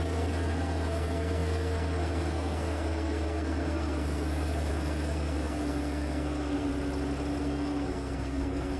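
Sisu tracked all-terrain vehicle's engine running steadily, with a drivetrain whine above it that slowly falls in pitch.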